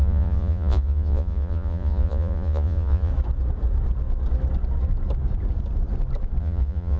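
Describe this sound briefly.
Vehicle driving on a rough track, heard from a camera on the outside of the hood: a steady low rumble of engine and tyres with scattered knocks and rattles.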